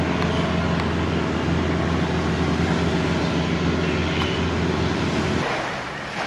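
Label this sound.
waves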